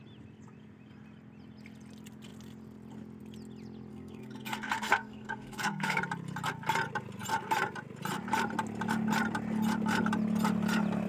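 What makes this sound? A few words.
motor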